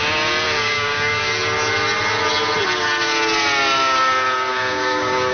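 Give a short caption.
Snowmobile engine at full throttle, accelerating hard off the drag-strip start line. The pitch rises at the launch.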